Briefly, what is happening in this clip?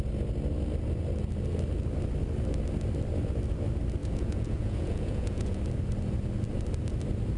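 Twin piston engines of a Piper PA-34 Seneca II running steadily, heard from inside the cockpit.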